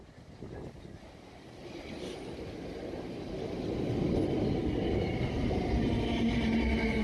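South Western Railway suburban electric multiple unit running into the station, its rumble growing steadily louder as it comes alongside the platform, with a steady motor whine setting in about six seconds in.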